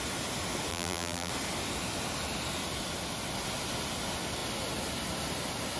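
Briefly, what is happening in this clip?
Muddy flash floodwater pouring and churning through a rocky channel.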